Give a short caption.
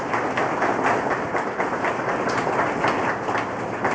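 Crowd applauding: a steady dense patter of many hands clapping.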